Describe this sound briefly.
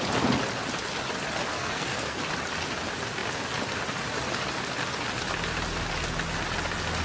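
Steady rain falling.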